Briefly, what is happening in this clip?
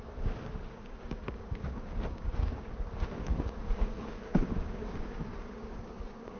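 A colony of European honeybees humming steadily over an opened hive box, with a few light knocks from the wooden frames being handled.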